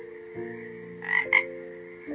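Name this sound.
frog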